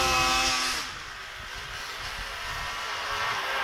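Snowmobile engine running at a steady pitch that drops and fades about a second in, then a fainter engine sound growing louder toward the end as the snowmobile comes back across the snow.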